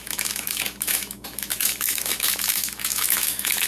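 Crinkly plastic snack packaging rustling and crackling as it is handled, in quick irregular crackles.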